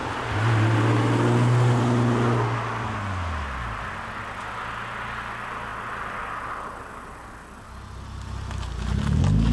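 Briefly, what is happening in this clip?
Hyundai Genesis Coupe 3.8's V6 through an aftermarket cat-back exhaust, accelerating and revving in several pulls past the listener. The pitch climbs and falls back with each gear change.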